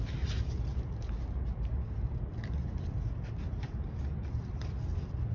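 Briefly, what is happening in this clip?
Paper being handled and cut: scattered light rustles and clicks, over a steady low hum.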